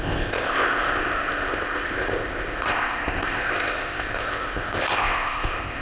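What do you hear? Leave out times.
Hockey skates carving and scraping across the ice in swelling hisses, broken by about ten sharp clacks of a hockey stick and pucks striking.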